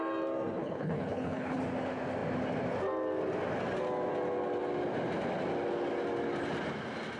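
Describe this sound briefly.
EMD GP40PH-2B diesel locomotive sounding its multi-chime air horn.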